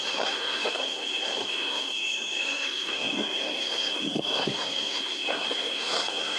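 Footsteps swishing through tall dry grass, a step or two at a time with a short pause before the middle. Under them runs the steady high trill of a night insect chorus.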